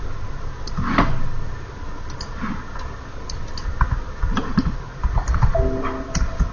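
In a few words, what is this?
computer mouse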